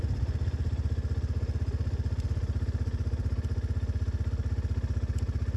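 Off-road vehicle's engine running steadily at low speed, a deep, even, rapid pulse with no change in pitch.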